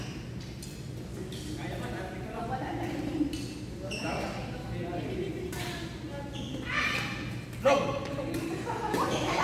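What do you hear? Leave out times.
Badminton rackets hitting a shuttlecock in a doubles rally: a string of sharp, irregular hits, echoing in a large hall. Players' voices and a steady low hum run under them.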